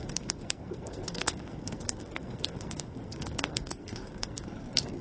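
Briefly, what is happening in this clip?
Pahoehoe lava toes oozing onto an asphalt road that burns in front of them.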